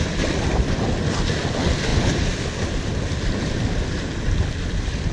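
Sea surf washing and churning over jetty rocks, with wind buffeting the microphone.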